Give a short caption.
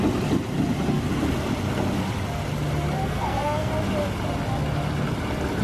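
Water rushing and splashing at an Archimedes-screw fountain: water churned by the turning screw and pouring over a stone wall into the pool, a steady noise.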